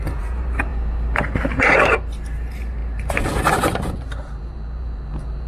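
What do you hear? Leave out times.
Handling noise: irregular scraping and rubbing with a few sharp clicks.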